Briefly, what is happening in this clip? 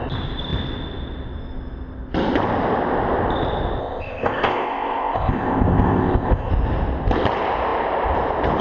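Squash rally: the ball smacks off rackets and the walls again and again, while court shoes squeak and patter on the wooden floor.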